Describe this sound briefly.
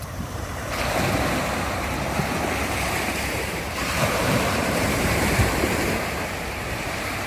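Small waves breaking and washing up onto a sandy beach.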